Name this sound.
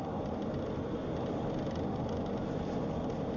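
vehicle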